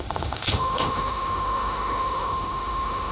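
Electric massage cushion switched on: a few light clicks from its button, then about half a second in its motor starts and runs with a steady, faint whine.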